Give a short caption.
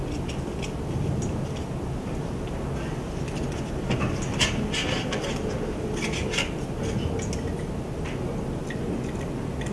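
Scattered clinks and clatters of kitchen utensils against steel trays, bowls and pans on a demonstration counter.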